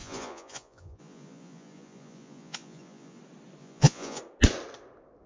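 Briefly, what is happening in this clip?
Shotgun shots.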